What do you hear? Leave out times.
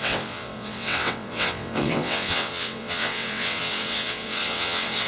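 Bubble wrap crinkling and rustling as it is handled and pulled off a long wrapped part.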